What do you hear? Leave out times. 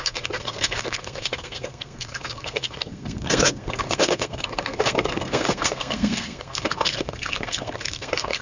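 Close-miked ASMR eating sounds of curry and rice eaten by hand: wet chewing and lip smacks, with squelching as bare fingers tear chicken and mix curry into rice. It is a dense run of small wet clicks and crackles.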